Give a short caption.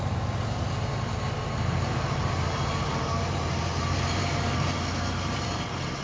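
Steel wheels of NJ Transit Comet passenger coaches rolling past on the rails, with a steady low drone underneath, in a train hauled by a GP40PH-2A diesel locomotive.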